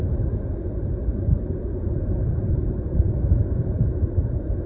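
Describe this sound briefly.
Steady low rumble of the Evergreen container ship Ever Fair moving past close by, its engines and hull sounding across the water.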